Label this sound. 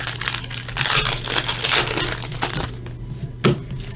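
plastic wrapper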